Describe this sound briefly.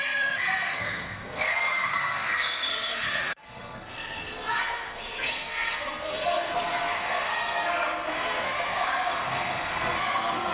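A basketball bouncing on a gym floor, with young players and spectators calling out and shouting in a large echoing hall.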